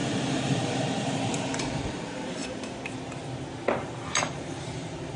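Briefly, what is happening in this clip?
Glass spice jars clinking sharply several times as they are handled and set down, over a steady low background hum.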